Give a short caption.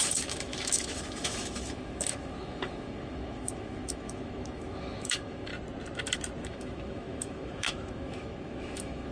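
Scattered sharp plastic clicks and taps as low-profile optical switches are pushed into a Keychron K3 keyboard's hot-swap sockets.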